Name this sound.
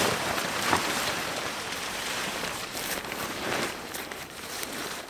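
clinking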